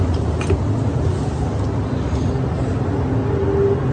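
Steady low rumble of background noise, with a faint click a little under a second in.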